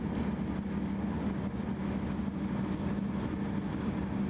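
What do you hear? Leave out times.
Alstom Juniper electric multiple unit running at speed, heard from inside the carriage: a steady hum with a strong low drone over even running noise.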